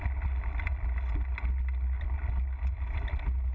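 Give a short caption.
Steady low rumble of wind buffeting a GoPro's microphone as a mountain bike rides a leaf-covered dirt trail, with the crunch and rattle of the tyres and bike over the ground.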